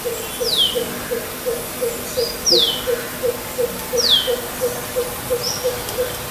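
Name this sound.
coucal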